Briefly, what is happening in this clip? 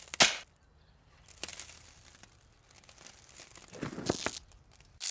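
Porcelain teacups knocking and clacking against each other in a string of about a dozen sharp, irregularly spaced hits.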